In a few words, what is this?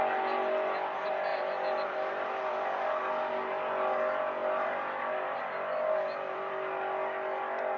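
boat engine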